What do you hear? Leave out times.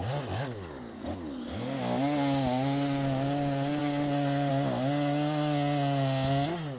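Two-stroke chainsaw cutting into a western red cedar log. The engine is held at high revs through long steady cuts, with brief drops off the throttle a few times.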